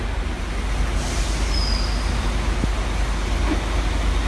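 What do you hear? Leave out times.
A Northern CAF Civity multiple unit runs slowly past.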